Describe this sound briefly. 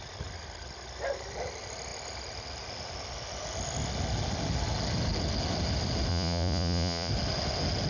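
Electric motor and gears of an HSP 94123 radio-controlled car whining as it drives, heard on board.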